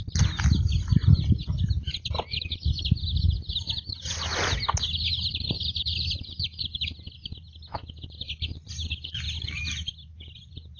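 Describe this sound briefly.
A brood of chicks peeping continuously in a dense, high chatter around their mother hen, over a low rumble.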